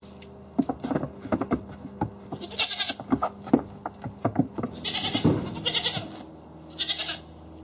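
Goats bleating, four short high calls spread through the middle and end, amid a run of sharp knocks and clatters of goats jostling on a wooden stand.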